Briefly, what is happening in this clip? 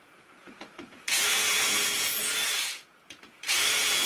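Cordless drill boring pilot holes through a timber block: three short runs of the motor whining steadily.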